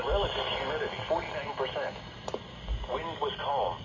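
Speech from a NOAA Weather Radio broadcast playing through a small radio speaker, the automated voice reading local weather observations. A brief click comes about two and a half seconds in.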